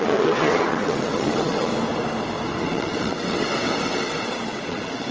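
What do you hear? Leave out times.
DB class 111 electric locomotive pulling double-deck coaches past while departing.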